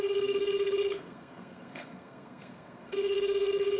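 Japanese telephone ringback tone played through a smartphone's loudspeaker: two one-second bursts of a low fluttering tone, about two seconds of quiet between them. The line is ringing and the call has not yet been answered.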